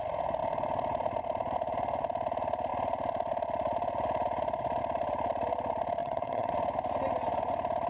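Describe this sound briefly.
Yamaha YZ450F dirt bike's four-stroke single-cylinder engine running steadily as it is ridden along a dirt track.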